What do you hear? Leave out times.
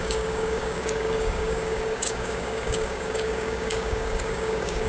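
Chewing and lip-smacking of people eating fried chicken with their fingers.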